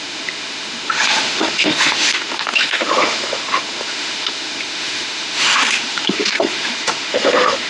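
Rustling and scattered small clicks and scrapes of fishing tackle and waterproof clothing being handled, in two bursts: one starting about half a second in, the other about five and a half seconds in.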